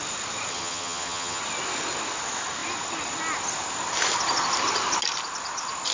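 Crickets shrilling steadily on two high tones. Just after four and a half seconds in, one sharp snap as the elastic stick catapult releases and launches the indoor glider, followed by a few small clicks.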